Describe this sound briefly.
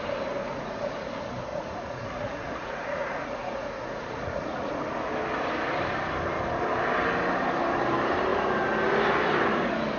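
A motor vehicle's engine running steadily.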